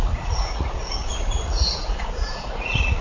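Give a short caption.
Small birds chirping, many short high calls scattered throughout, over an uneven low rumble.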